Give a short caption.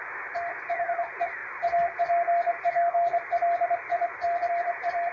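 Hand-sent Morse code: a single tone near 700 Hz keyed in dots and dashes, heard as if through a shortwave receiver, with hiss, slow fading and a few falling whistles sweeping past.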